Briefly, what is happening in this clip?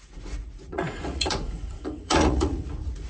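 Wrench work loosening the gas-line union at a furnace gas valve. Irregular metal scraping and knocking comes first.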